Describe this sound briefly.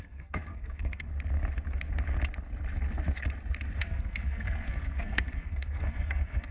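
Mountain bike riding over dirt and rough grass: heavy wind rumble on the microphone, with a steady run of rattles and knocks from the bike jolting over the ground.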